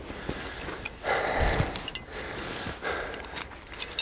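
A man's heavy breathing after a drink of water: a long breath out a little over a second in, then two shorter ones near the end.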